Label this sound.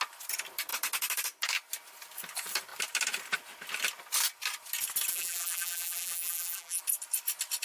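angle grinder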